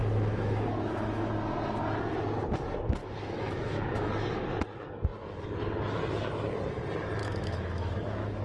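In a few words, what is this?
engine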